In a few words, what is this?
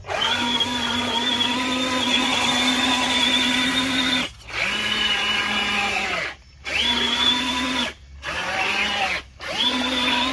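RC car motor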